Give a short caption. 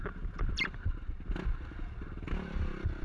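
Yamaha dirt bike engine running and revving as the bike rides over rocks, with frequent knocks and clatter from the wheels and chassis striking stone.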